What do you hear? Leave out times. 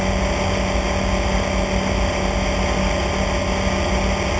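Small airplane's engine and propeller droning steadily in level cruise flight, one constant pitch with no change in power.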